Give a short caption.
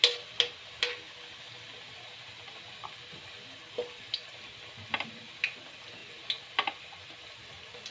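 Sweet potato sticks deep-frying in hot oil in a wok.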